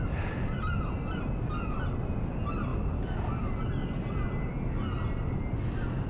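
A flock of birds calling overhead, with many short, repeated calls overlapping one another, over a steady low rumble.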